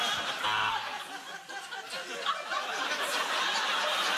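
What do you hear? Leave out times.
Studio audience laughing loudly after a punchline.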